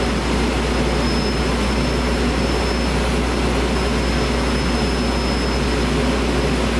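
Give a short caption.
Steady low drone of a diesel passenger train standing at the platform with its engine running.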